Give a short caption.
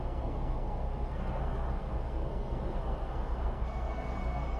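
Cessna 172's engine and propeller droning steadily, heard inside the cabin, the pitch stepping down a couple of times as power comes off for the landing and rollout.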